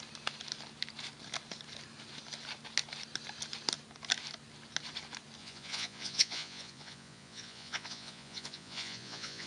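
Irregular small clicks and scratches of a metal hook catching rubber bands and pulling them over the plastic pegs of a Rainbow Loom, with a low steady hum underneath.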